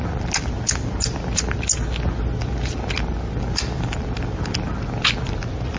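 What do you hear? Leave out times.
Tabby kitten purring close to the microphone, a steady low hum.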